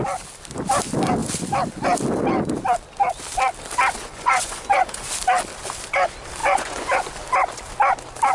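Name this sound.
beagle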